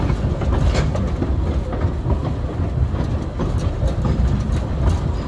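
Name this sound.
steam locomotive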